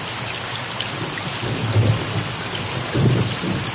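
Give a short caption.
Steady rain falling.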